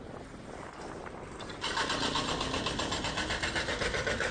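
A motor engine starts up loudly about one and a half seconds in and keeps running with a rapid, regular pulse, after a low wind rumble on the microphone.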